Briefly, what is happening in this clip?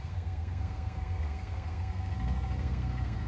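Auto-rickshaw engine running steadily under way, heard from inside the passenger cabin on wet roads, with vehicle horns tooting from traffic at times.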